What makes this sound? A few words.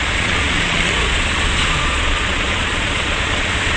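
truck engine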